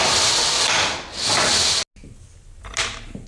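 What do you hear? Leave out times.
A wooden hand loom working.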